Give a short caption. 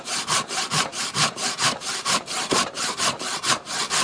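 Japanese ryoba pull saw rip-cutting along the grain of a wooden block with its freshly resharpened rip (tatebiki) teeth. The blade rasps through the wood in quick, even, repeated strokes.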